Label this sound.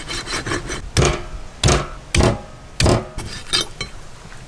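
knife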